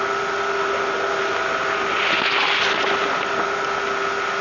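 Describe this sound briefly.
Steady hiss with a constant low hum, the background noise of a home camcorder's built-in microphone and tape.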